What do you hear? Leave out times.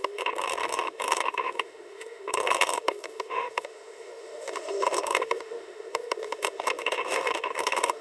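Typing on a slim, low-profile wireless keyboard.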